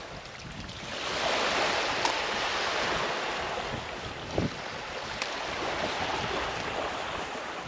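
Beach ambience of wind and a gentle surf wash, swelling about a second in. A brief thump about four and a half seconds in.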